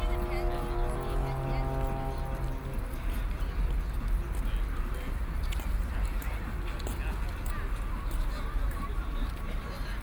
the Bund, Shanghai - environmental sounds
sound of the Boat traveling through, Many tourists, In the back of the clock tower chimes, Binaural recordings, Zoom H6+ Soundman OKM II